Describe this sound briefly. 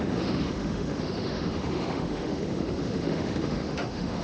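Steady low rushing rumble of churning sea water surging over rock, with a few faint high whistles gliding up and down above it.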